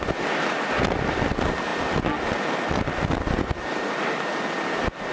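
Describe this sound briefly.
Steady rushing noise of a Grumman single-engine light aircraft's engine and propeller, heard from inside the cockpit while taxiing, with a faint steady high whine and a few scattered clicks.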